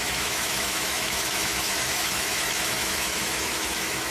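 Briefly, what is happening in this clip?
Chicken wing pieces sizzling as they fry in a stainless steel pan.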